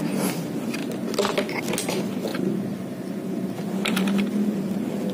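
Sharp metallic clicks from a compact PCP air rifle's action: a cluster about one and a half seconds in and another pair about four seconds in, as the bolt is worked to load the next pellet by hand. A shot fired just before rings off at the very start.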